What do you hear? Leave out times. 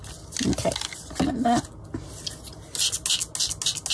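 Small pump-spray bottles of Tim Holtz Distress spray misting ink onto paper: short hissing squirts, several separate ones.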